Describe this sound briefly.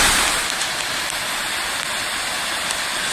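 Steady rush of a waterfall.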